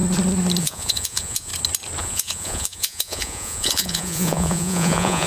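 Sharp clicks and clinks of tools and plumbing fittings being handled at the trench, several in a quick run through the middle. A steady engine hum sounds at the start and comes back about three and a half seconds in.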